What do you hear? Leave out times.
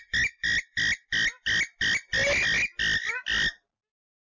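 Recorded purple swamphen breeding-season calls, played as a lure.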